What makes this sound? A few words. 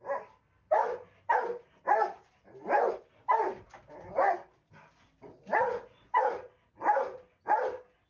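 dog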